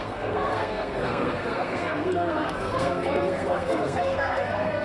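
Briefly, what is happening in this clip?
Background chatter of many shoppers talking at once in a busy store, with no single voice standing out.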